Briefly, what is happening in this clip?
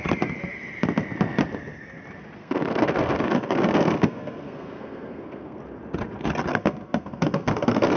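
Fireworks display: aerial shells bursting in rapid volleys of bangs and crackles.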